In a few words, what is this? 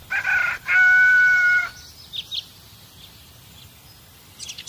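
birds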